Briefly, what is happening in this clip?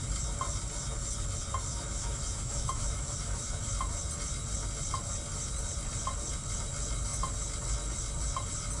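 Monark mechanical cycle ergometer being pedalled steadily: a continuous whirr from the spinning flywheel and its friction belt.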